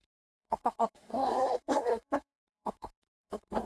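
Rhode Island Red hens clucking quietly: a scattered run of short clucks with gaps between them, and one longer, drawn-out cluck about one and a half seconds in.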